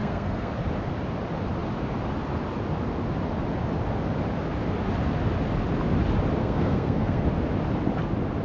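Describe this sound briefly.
Steady rushing noise of sea surf and wind, with wind buffeting the microphone.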